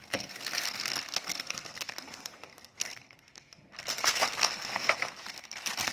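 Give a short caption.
Clear plastic bag wrapped around a toy crane truck crinkling and crackling as it is handled and turned over.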